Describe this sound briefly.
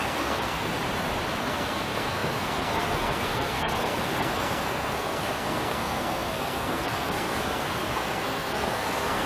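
Ocean surf: a steady, even wash of water noise with no distinct swells or single wave crashes.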